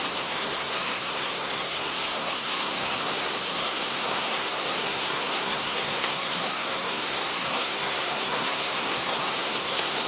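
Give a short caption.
Steady rain: an even hiss with faint scattered drop ticks, unchanging throughout.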